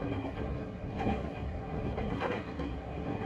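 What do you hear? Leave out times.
Joshin Electric Railway electric train running at speed, heard from the driver's cab.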